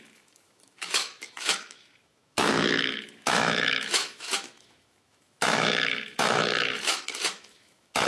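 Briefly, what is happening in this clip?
DP12 double-barrel pump-action 12-gauge shotgun firing Aguila 1¾-inch minishell buckshot: about twenty loud blasts in quick clusters with short pauses between, each echoing and dying away. The short shells are feeding and firing without a failure.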